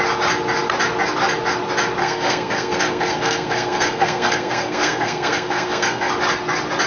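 Steady electrical hum of running telephone key-system equipment, with a fast, even pulsing hiss and two faint clicks, about half a second in and near the end.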